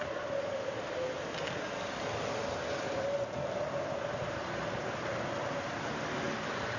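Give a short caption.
Model trains running on the layout: their small electric motors give a steady whine that wavers slightly in pitch, over a steady rumble of wheels on track.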